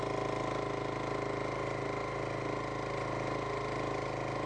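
Janome 1600P straight-stitch quilting sewing machine stitching steadily at full speed.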